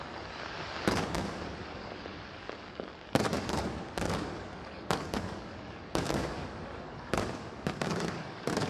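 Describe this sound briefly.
Fireworks display going off in a rapid barrage.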